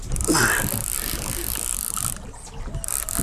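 Fishing line running off a reel's spool as an inchiku jig sinks toward deep water: a steady high hiss that drops away briefly twice.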